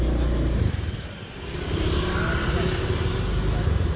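Motorbike traffic passing along a street. The engine noise dies down about a second in, then builds again as another bike comes closer.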